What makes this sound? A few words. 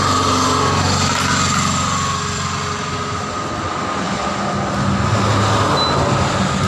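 vehicle engine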